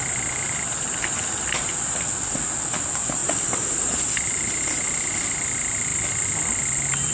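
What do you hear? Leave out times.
A steady, high-pitched chorus of insects runs throughout. A few sharp clicks cut through it.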